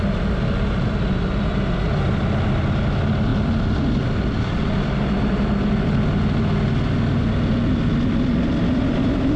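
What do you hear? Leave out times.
Honda parallel-twin motorcycle engine running on the road.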